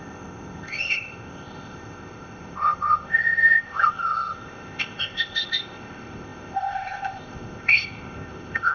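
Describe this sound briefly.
Pied butcherbird singing a varied run of short whistled notes, rising and falling glides and rapid clicky notes, in phrases broken by short pauses, mimicking other sounds.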